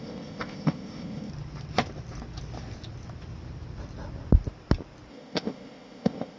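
A few faint clicks and taps from objects being handled close to the microphone, the sharpest about four seconds in, over a low steady hum that fades out near the end.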